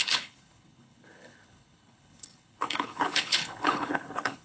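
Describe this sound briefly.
Grey plastic HO scale window castings on their sprues clicking and clattering as they are handled and set down.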